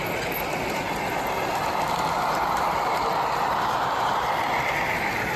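HO-scale model train running on a layout, its diesel locomotive and boxcars passing close by: a steady running sound that swells about two seconds in and eases off near the end.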